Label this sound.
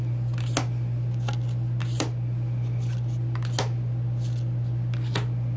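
photocards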